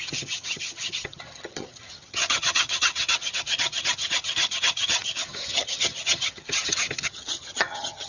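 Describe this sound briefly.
Whole snakehead fish scrubbed by hand with salt in a stainless steel bowl to clean it.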